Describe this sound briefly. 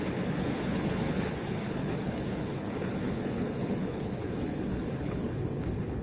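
Cabin noise over the wing of an Embraer 190 lining up and starting its takeoff roll: its GE CF34-10E turbofans run with a steady rumble and a rush of air.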